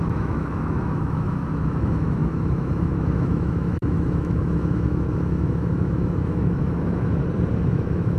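Steady drone of a vehicle's engine with road and wind noise while travelling along a highway. The sound drops out for an instant about four seconds in.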